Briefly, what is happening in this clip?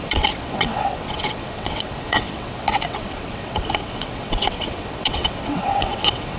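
Hand pick chopping into stony, gravelly ground, digging out a metal-detector target: an irregular series of sharp strikes and scrapes.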